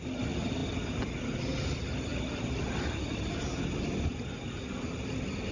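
Road traffic: motor vehicles running past on a main road, a steady engine noise.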